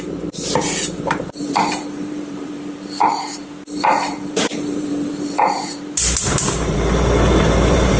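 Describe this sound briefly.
Small potatoes tipped from a glass bowl onto a wooden cutting board with a brief rattle.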